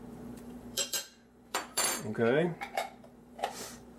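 Metal spoon clinking several times against the ceramic crock of a slow cooker as minced garlic is knocked off it, then set down on the countertop.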